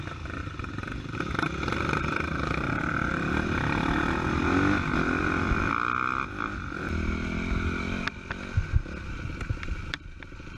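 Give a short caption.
Dirt bike engine heard from on board, revving up and falling back again and again as it is ridden along a rough trail, with occasional knocks and rattles.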